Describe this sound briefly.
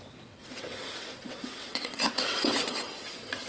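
Scraping dried clay off a clay pot with a thin tool, in bursts of quick strokes with quieter pauses between, over a metal tray.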